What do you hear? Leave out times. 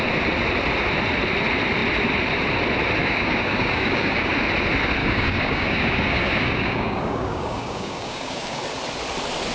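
Mountain stream water rushing over rocks in a steady loud hiss.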